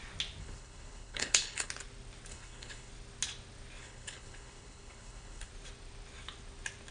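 Masking tape being pulled off its roll and wrapped around a rocket motor casing: faint scattered crackles and clicks, with the loudest cluster about one and a half seconds in and a sharper one a little later.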